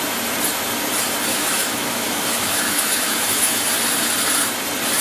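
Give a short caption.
Belt grinder running while a steel knife blade is ground against the belt.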